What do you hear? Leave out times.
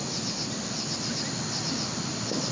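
Night insects chirping in a steady, regularly pulsing chorus, with a few faint sharp pops.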